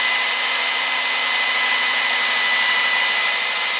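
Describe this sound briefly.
KOR-IT K-806 electric core drill, with its 1500-watt motor, running steadily on its stand as the core bit is fed down into a concrete slab. A constant high motor whine sits over the grinding of the bit in the concrete.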